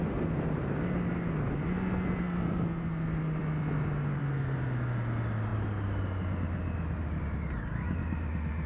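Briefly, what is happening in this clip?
Motorcycle engine heard from the rider's seat, with wind rushing over the microphone.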